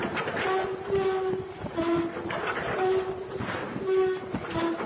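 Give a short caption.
Heavy anchor chain running over a ship's anchor windlass: a continuous loud clattering of links.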